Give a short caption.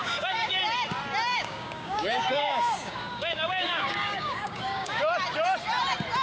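Overlapping shouts and calls from sideline spectators and players during a youth soccer game, many short raised voices cutting across each other.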